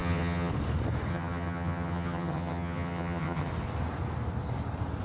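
Steady road traffic noise: cars running past on the road alongside, a continuous low rumble.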